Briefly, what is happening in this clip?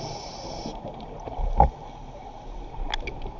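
Scuba regulator breathing underwater.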